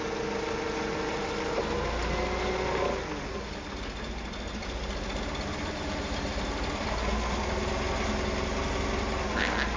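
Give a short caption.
Clark forklift engine running at idle.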